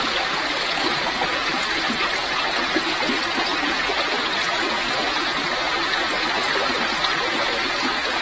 種瓜坑溪, 成功里 - Stream sound
In a small stream
28 April 2016, 10:20